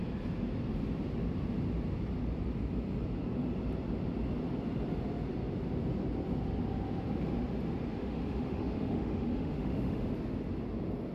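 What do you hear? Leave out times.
Seoul Line 4 subway train pulling out of the station: a steady rumble of wheels on rail, with the electric traction motors' whine rising slowly in pitch as it gathers speed.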